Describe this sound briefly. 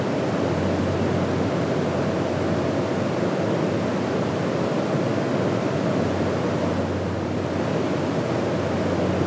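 River rapids rushing steadily over and between boulders, a continuous even roar of moving water.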